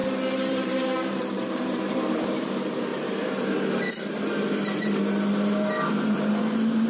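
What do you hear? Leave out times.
An engine running.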